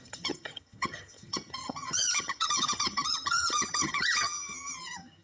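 Squeaky toy ball being chewed by a Lhasa Apso, squeaking rapidly over and over and ending in one long squeak that falls in pitch. A few soft clicks and knocks of the dog mouthing the ball come before the squeaking starts, about a second in.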